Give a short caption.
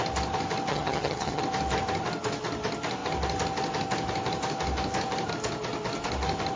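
CNY computerized embroidery machine stitching in a test run.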